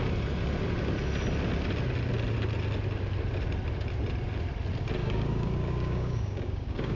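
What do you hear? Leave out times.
TVS Jupiter scooter's single-cylinder engine running under way, its pitch rising and falling with speed over a steady low rumble.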